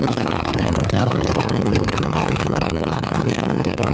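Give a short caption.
Wind buffeting the microphone, over a steady low engine drone.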